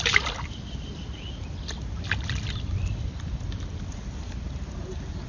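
Short splashes of water as a small fish is hooked and jerked out of a pond on a bamboo pole and line. The sharpest splash comes about half a second in and smaller ones around two and a half seconds in, over a steady low rumble of wind on the microphone.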